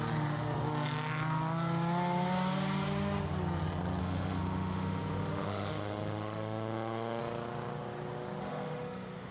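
Vintage race car engines running hard as cars pass on a road circuit. One passes close about a second or two in, its note falling in pitch as it goes by. Then an engine note climbs slowly as a car pulls away, fading toward the end.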